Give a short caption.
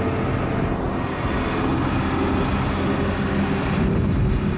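Cat 272D skid steer's diesel engine running under hydraulic load as it carries and raises a full bucket of chicken manure, its pitch shifting as the operator works the controls.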